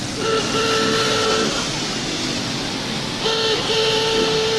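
A vehicle horn honks twice, each time a quick beep then a steady note of about a second, over the low noise of cars passing.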